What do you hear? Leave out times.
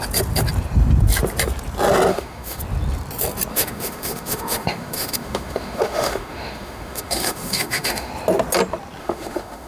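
Metal tweezers and gloved fingers working gritty potting soil into a small ceramic pot, giving irregular scratching, scraping and clicking of grit against the pot.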